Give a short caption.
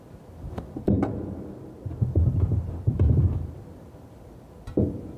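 Knocks and scraping from a steel rule set on the rim of a ceramic sink pedestal while the pedestal is nudged into position.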